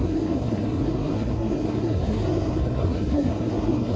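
Steady rush of airflow over a Duo Discus glider's canopy and through its partly opened ventilation vent, heard inside the cockpit in gliding flight, with no engine.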